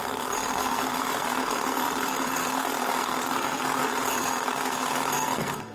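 A steady, loud droning noise, hissy and engine-like, with a few faint held tones in it. It swells in at the start and fades away about five and a half seconds in.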